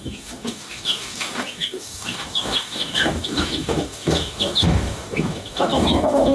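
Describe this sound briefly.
Young chicks peeping constantly in quick high chirps, with a hen clucking low in several stretches.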